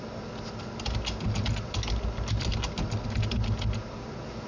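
Typing on a computer keyboard: a couple of key clicks near the start, then a quick run of keystrokes through the middle that stops about a second before the end.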